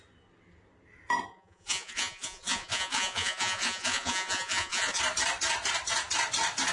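Wire whisk beating eggs and milk in a stainless steel bowl: a single clink of the whisk on the bowl about a second in, then from about one and a half seconds in, fast, regular strokes clicking against the steel, several a second.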